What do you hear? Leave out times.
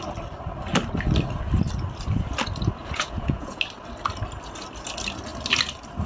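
Wet foam sponges pressed by gloved hands in a plastic tub, with water splashing and dripping in sharp wet clicks.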